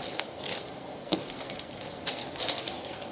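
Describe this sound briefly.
Foil-lined potato-chip bags crinkling as hands dig into them and handle them, with irregular sharp crackles.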